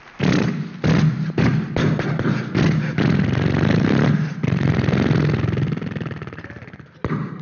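A man imitating big motorcycles with his voice through a stage microphone. A run of sharp, punchy revs gives way to a steady low engine drone that slowly fades out, like the bikes riding away. A single sharp click comes near the end.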